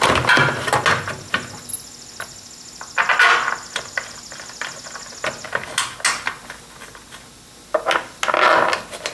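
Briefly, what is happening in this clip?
Scattered knocks and clicks of a plastic engine top cover being fitted and clipped onto the shroud.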